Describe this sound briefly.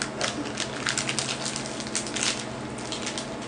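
Clear plastic packaging bags crinkling and crackling as they are handled and opened, in irregular clusters that get busier several times. A steady low hum runs underneath.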